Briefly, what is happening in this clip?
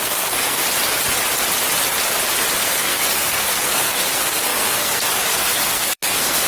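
Steady rain falling on wet pavement: a dense, even hiss of drops splashing.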